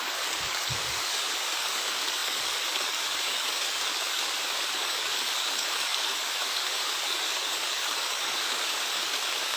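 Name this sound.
rain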